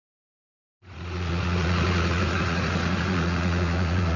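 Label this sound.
pump engine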